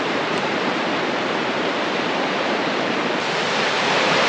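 Rushing stream water, a steady roar that grows a little louder about three and a half seconds in.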